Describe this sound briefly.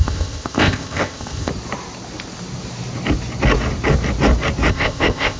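Hand scraping tool digging old caulk out of a boat's cabin window seam.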